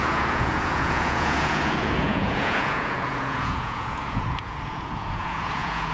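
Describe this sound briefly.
Road traffic: several cars passing one after another, their tyre noise swelling and fading.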